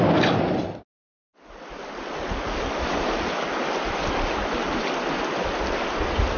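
Water splashing as a chub is released by hand into the river at a rocky edge, fading out after about a second and a half; after a short silence, a steady rush of flowing river water fades in.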